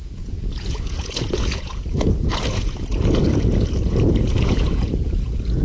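Wind rumbling on an action camera's microphone, with water splashing and dripping against the side of a fishing kayak as a redfish is let go back into the water, mostly in the first few seconds.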